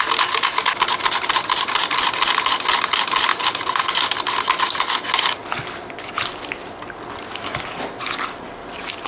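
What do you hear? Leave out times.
Cucumber being sliced on a handheld mandoline slicer over a bowl.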